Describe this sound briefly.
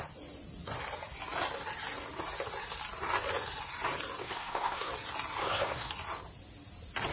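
Metal spoon stirring and scraping in a stainless steel pot of hot water with salt, vinegar and baking soda, working the mixture until it dissolves. There are a few sharp clinks of spoon on pot and a few short pauses.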